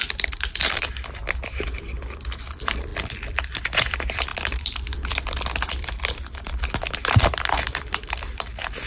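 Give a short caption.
Foil wrapper of a 1995-96 Topps Stadium Club card pack being torn open and crinkled, in several separate bursts of tearing and crackling.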